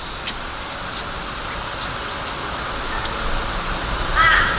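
Steady outdoor background noise with a thin, steady high whine, a few faint clicks from a small wrench working on the alternator's top stud, and a crow cawing briefly near the end.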